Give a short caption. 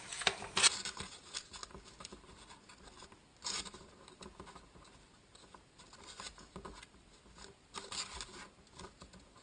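Cardboard toilet-roll strips scratching and rubbing against each other and the cutting mat as they are handled.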